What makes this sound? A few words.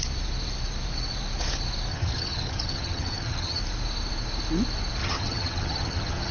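insects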